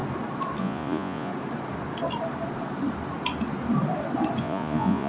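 Computer mouse buttons clicking: four quick pairs of clicks, about a second apart.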